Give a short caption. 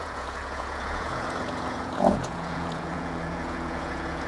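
Peterbilt semi-truck's diesel engine running steadily at low revs as it rolls past.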